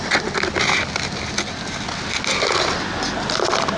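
Small plastic scoop scraping and tapping through loose, crumbled soil in a cardboard box: faint scattered ticks and scrapes, with a short cluster of louder clicks about three and a half seconds in.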